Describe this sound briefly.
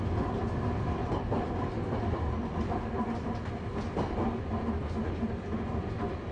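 Hankai Tramway Mo 161 tram running on street track, heard from the cab: the steady hum and growl of its nose-suspended (tsurikake) traction motors and gearing, with occasional clicks of the wheels over rail joints.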